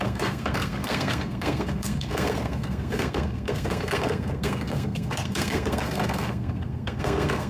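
School supplies in plastic packaging being rummaged through in a clear plastic storage bin: irregular clicks, clatters and crinkles of plastic on plastic, with a brief lull about six and a half seconds in.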